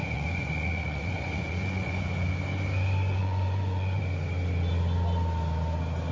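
Heavy truck diesel engine running with a deep, steady rumble that grows louder about three seconds in. A steady high-pitched whine sits over it, with a few short mid-pitched tones.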